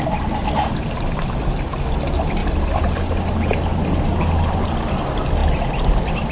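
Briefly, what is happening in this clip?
Water running and trickling steadily into a small rock-lined garden pond.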